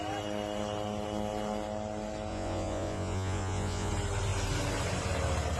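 Light helicopter flying low and coming closer: a steady pitched engine drone, with the low rotor noise growing louder through the second half.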